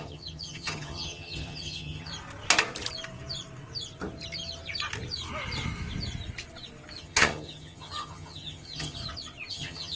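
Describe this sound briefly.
Chickens clucking steadily in the background, with sharp knocks and clicks from the air cooler and float valve fitting being handled during the fitting.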